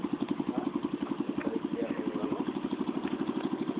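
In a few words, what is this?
boat engine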